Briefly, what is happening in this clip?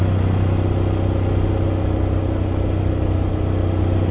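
Motorcycle engine heard from on board while riding, breathing through a stock muffler fitted with an Akrapovic header. It is a steady low drone at a fairly even pitch, with only slight changes in engine speed.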